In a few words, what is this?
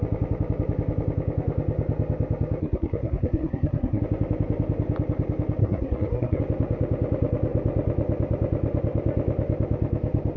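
motorcycle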